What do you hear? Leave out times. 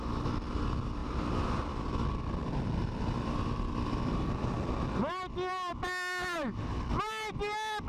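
Motorcycle engine running steadily at cruising speed, with strong wind rush at the handlebar-mounted microphone.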